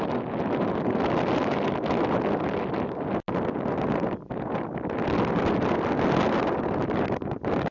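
Wind rushing over the microphone outdoors, a steady noisy roar with no clear pitch. It cuts out briefly twice, a little under three and a half seconds in and again about seven and a half seconds in.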